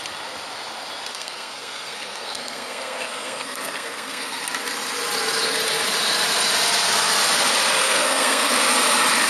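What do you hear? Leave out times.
H0-scale model train running along the layout track, its wheels and drive gearing giving a steady mechanical rattle.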